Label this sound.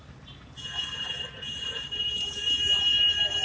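alarm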